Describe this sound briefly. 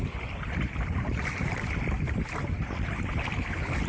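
Wind buffeting the microphone on a fishing kayak at sea, a steady rumble, with water against the hull and scattered sharp clicks and knocks throughout.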